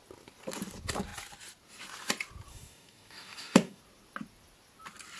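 Handling noises of small plastic toy parts: scattered rustles and light clicks, with one sharp click a little past the middle.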